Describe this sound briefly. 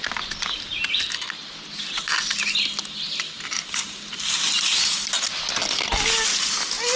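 Rustling in brush and on rocks, with scattered clicks and knocks of footsteps and handling.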